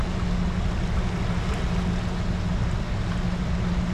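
Steady rush and low rumble of fast river water churning out below a dam spillway.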